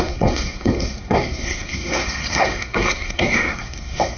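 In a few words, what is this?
wooden spoon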